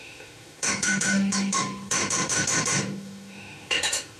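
Metal spoon clinking and scraping against a stainless steel pot while stirring onions and pepper paste frying in oil. The sound comes in two quick runs of sharp strikes, then a couple more near the end.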